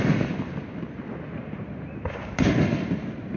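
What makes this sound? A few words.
fireworks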